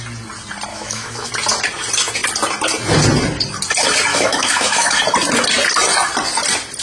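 Tap water running into a stainless steel pot of cut taro sticks as they are rinsed, then the pot tipped and the water poured off into the sink, splashing and clattering, with a dull knock of the pot about three seconds in.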